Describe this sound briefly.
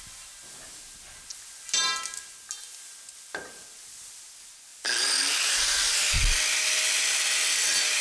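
Handheld angle grinder with a cut-off wheel cutting through steel bar stock. After a light metal clink.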